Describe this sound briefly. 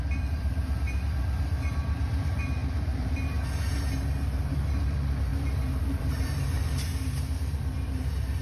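Union Pacific diesel-electric locomotives pulling an intermodal freight train.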